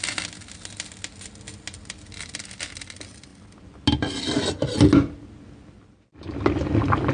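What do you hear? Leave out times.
Glass pot lid clinking and knocking against a stainless steel pot of potatoes.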